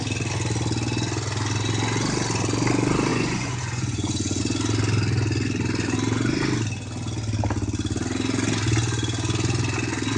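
ATV engine running as it rides over rough woodland ground, its note rising and falling with the throttle, easing briefly about seven seconds in.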